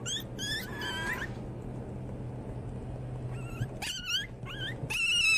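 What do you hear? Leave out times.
A litter of small fluffy puppies yipping and whimpering, several high-pitched squeaky cries at a time. The cries come in bursts with short lulls between them, over a steady low hum.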